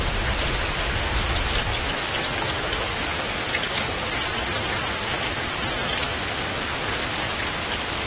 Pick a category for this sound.
Soundscapes > Nature